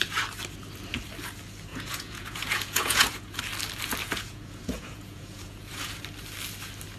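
Hands handling crinkly wrapping, with irregular rustling and crinkling, loudest about three seconds in, and a few light clicks.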